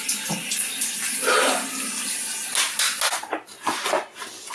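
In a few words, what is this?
water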